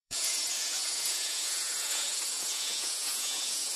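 Steady, high-pitched drone of tropical rainforest insects, with a fast pulsing trill high up in it.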